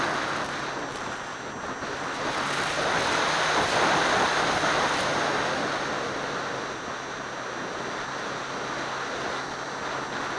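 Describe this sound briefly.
Wind rushing over the onboard camera of a radio-controlled model seaplane in flight, with the steady hum of its motor underneath.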